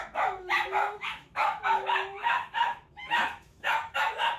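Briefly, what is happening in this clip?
Old dog whining and yelping excitedly.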